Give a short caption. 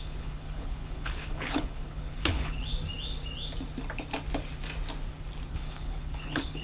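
A small bird calling.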